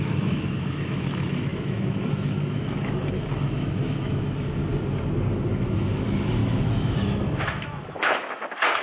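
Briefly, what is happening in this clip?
Steady road and engine rumble of a moving car.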